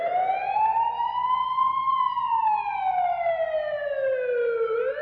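A siren wailing slowly: it swells in, climbs for about two and a half seconds, sinks back for nearly three, and starts climbing again near the end.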